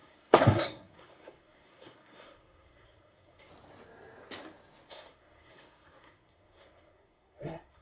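A steel spanner clanks against metal at the lathe: one loud, ringing clank about half a second in, then a few faint clicks and a short knock near the end.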